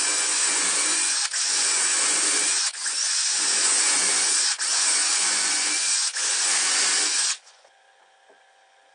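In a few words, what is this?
power drill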